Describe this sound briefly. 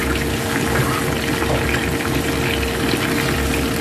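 Whole fish deep-frying in hot oil in a pan: a steady sizzle with scattered pops and crackles, over a steady hum.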